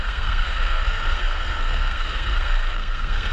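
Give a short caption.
Wind rushing over a helmet-mounted camera and a speed trike's wheels rolling fast on asphalt.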